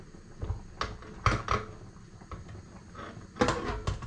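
Metal tongs clinking and knocking against an air fryer basket and the pie dishes inside it, a run of irregular sharp knocks with a cluster of them near the end.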